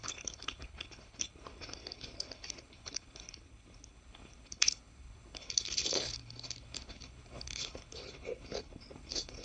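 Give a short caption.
Close-miked biting and chewing of a toasted sandwich.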